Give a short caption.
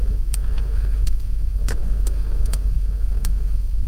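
Computer mouse clicking.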